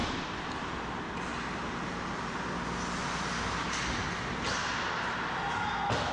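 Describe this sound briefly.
Ice hockey play: a steady scraping hiss of skates on ice, broken by several sharp clacks of sticks and puck spread through.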